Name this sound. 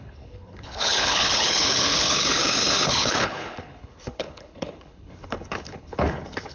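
cordless drill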